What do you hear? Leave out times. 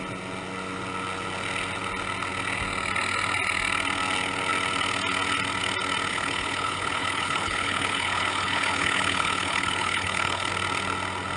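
Helicopter engine and rotor running steadily overhead, heard from a camera riding on its slung load.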